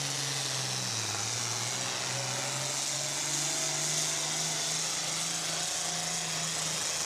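International Harvester pulling tractor's diesel engine running hard under full load as it drags a weight-transfer sled; a loud, steady engine note that sags slightly about half a second in and then holds.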